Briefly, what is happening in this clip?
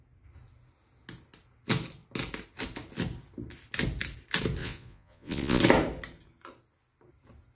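Chef's knife cutting lengthwise through a Boston lobster's shell on a cutting board: rapid clusters of cracking and crunching.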